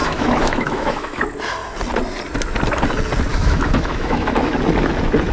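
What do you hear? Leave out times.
Specialized Stumpjumper Evo mountain bike descending a rocky trail: tyres crunching over rocks and the bike rattling and clattering, with many small knocks throughout.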